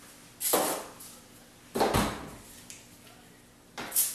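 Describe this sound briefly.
Irregular clacks, taps and rustles of hair-dye supplies being handled with gloved hands: plastic bottles and caps, a plastic mixing bowl and crinkling aluminium foil.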